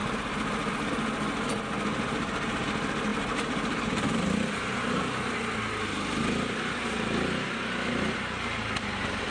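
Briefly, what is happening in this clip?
Small engine of a mini tractor running under load as it is driven through deep mud and water, its note surging and easing unevenly.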